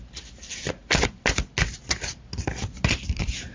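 A deck of tarot cards being shuffled and handled by hand: irregular sharp snaps and flicks of the cards, several in quick succession about a second in and another near three seconds.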